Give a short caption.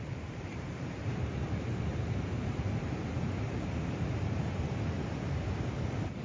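Steady rush of water pouring over a lake's overflow spillway.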